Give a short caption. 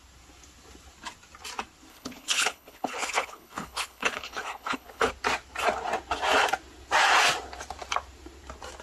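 Handling sounds of a foam-lined cardboard pen box and its frosted lid on a desk mat: scattered light taps and clicks, with short scraping rustles.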